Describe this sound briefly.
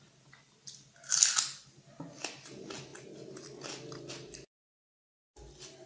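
Close-up chewing of a handful of rice and chicken curry.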